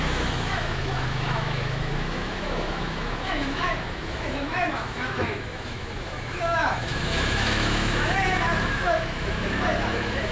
新竹中央市場, Hsinchu City - Walking in the traditional market
Walking in the traditional market inside